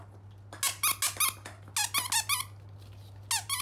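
A mesh-covered squeaky dog toy squeezed by hand, giving three quick runs of loud high squeaks.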